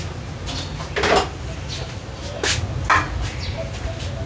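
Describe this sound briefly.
Clay mortar and its wooden pestle being handled.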